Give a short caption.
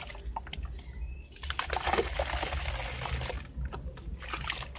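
Hands sloshing through a basin of water and crumbling sand-cement balls into it, with splashing and gritty water sounds in irregular bursts and short pauses between, and a few sharp clicks.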